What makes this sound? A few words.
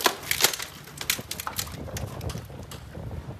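dock collapse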